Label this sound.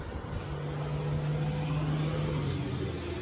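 vehicle engine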